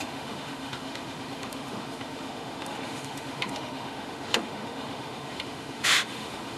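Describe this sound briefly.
Hand tools on a steering tie rod end being worked loose.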